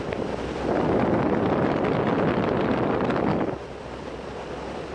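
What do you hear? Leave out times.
Wind rushing over the microphone of a camera on a hang glider in flight, swelling into two louder gusts.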